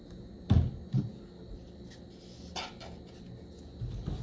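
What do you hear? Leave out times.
Knocks and clatter of hair-dye bottles, a tube and a plastic mixing bowl being handled and set down on a marble tabletop.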